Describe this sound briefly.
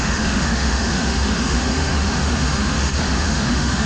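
Race vehicles' engines running hard and continuously under a dense rush of noise.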